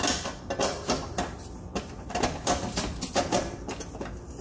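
Hand screwdriver driving a screw into a sheet-metal gas vent connector: a run of irregular metal clicks and taps.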